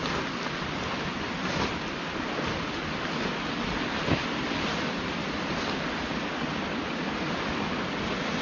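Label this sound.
rain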